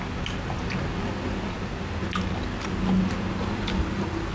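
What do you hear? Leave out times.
A person chewing a mouthful of raw beef with wet mouth sounds, and scattered short clicks.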